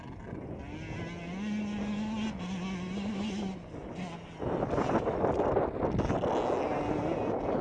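Yamaha YZ125 single-cylinder two-stroke motocross bike revving, its pitch rising and falling as it works through the gears. About four seconds in, a louder, rough rushing noise takes over.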